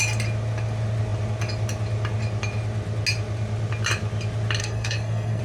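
Several sharp clicks and taps as a clear container and a spoon knock against an enamel basin while dry spice powders are emptied onto minced mutton, over a steady low hum.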